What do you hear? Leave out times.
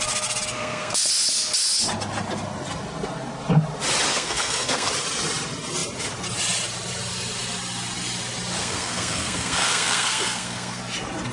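Dry sand being scooped and poured into a plastic bag lining a wooden box.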